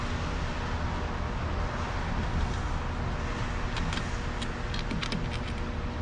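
Light metallic clicks and ticks, several in quick succession from about four seconds in, as the Valvetronic intermediate levers and rockers are handled and settle onto a MINI cylinder head. Under them, steady background noise with a faint hum.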